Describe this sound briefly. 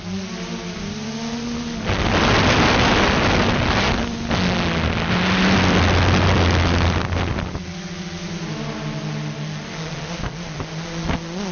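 Walkera QR X350 quadcopter's brushless motors and propellers buzzing in flight, heard from its onboard camera. The pitch wavers up and down as the throttle changes, with several loud rushes of wind over the microphone.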